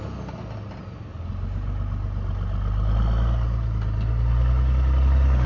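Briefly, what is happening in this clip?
Nissan Patrol's 4.2-litre turbo diesel engine labouring at low revs while rock crawling, rising in several surges of throttle as the tyres scrabble and throw dirt.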